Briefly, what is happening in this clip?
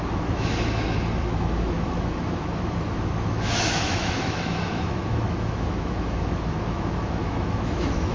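Tokyu 8500 series train's Hitachi traction motors whining under the car floor.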